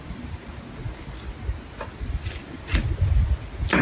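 Mostly near silence, with a few faint knocks in the second half: a kitchen knife cutting through pineapple and striking the cutting board.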